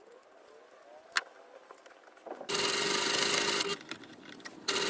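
Scissors cutting denim, quiet, with one sharp snip about a second in. A little past halfway an electric sewing machine starts stitching a denim strap, runs steadily for about a second, stops briefly, and starts again near the end.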